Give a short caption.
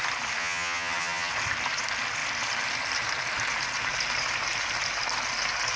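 Jalapeño peppers, sliced carrots, onion and nopal paddles frying in a glazed clay cazuela: a steady, even sizzle.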